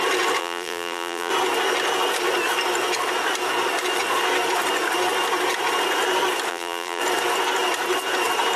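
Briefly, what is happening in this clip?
Stand mixer motor running at a steady speed with its dough hook kneading bread dough in a metal bowl.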